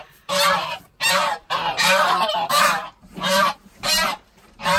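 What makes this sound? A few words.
goose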